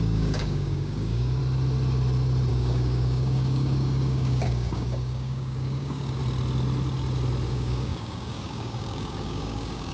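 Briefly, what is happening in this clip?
Heavy diesel engines of a farm tractor and a dump truck running under load as the truck is worked out of soft dirt.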